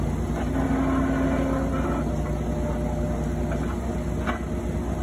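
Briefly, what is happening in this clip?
Engine of a hydraulic log splitter running steadily under load.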